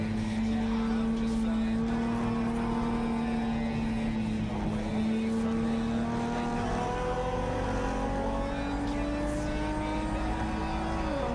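Nissan 350Z race car's 3.5-litre V6 heard from inside the stripped cabin, pulling under load on track. The engine note holds steady, climbs slowly over several seconds, then drops sharply near the end with a gear change.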